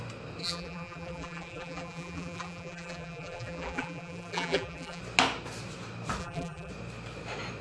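Stainless-steel pot with a little oil heating on a stove set to medium: a scattered run of light metallic ticks and clinks, the loudest about five seconds in, over a steady low hum.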